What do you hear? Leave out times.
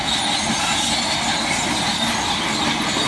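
Crawler bulldozer working, a steady high metallic squeal and dense clanking from its steel tracks over the running engine.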